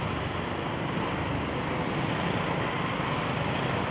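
Steady riding noise of a motorcycle moving slowly through city traffic: the engine running with road and wind noise, even and unbroken throughout.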